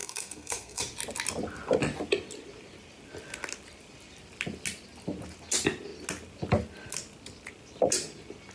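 Snow crab leg shells cracking and snapping as they are broken apart by hand: an irregular scatter of sharp cracks and clicks with short pauses between them.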